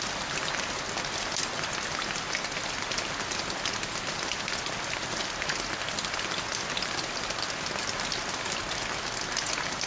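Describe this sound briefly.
Steady rain: a dense hiss scattered with many small drop ticks.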